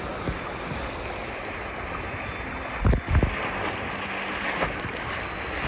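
River current rushing and splashing past an inflatable raft, with wind on the microphone. A couple of low thumps come about halfway through.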